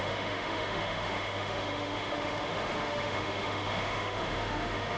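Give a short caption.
A steady hum with a faint whine that wavers slightly in pitch.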